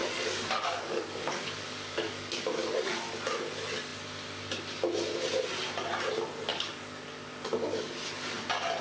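Slotted metal spoon scraping and stirring chicken, potatoes and peas in a large aluminium pot as they sizzle in oil and masala, with repeated scrapes against the pot. This is the frying (bhuna) stage of cooking the meat before water is added.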